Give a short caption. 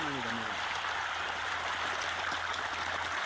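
Steady rushing of water.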